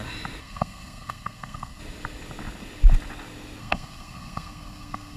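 Hands handling a small fish and a fishing hook close to the microphone: scattered small clicks and rustles, a low thump about three seconds in and a sharp click a second later, over a faint steady hum.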